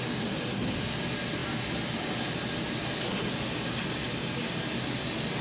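Milwaukee MX Fuel cordless 72-volt breaker hammering continuously into concrete, a steady mechanical racket with two louder knocks, about a second in and just past three seconds.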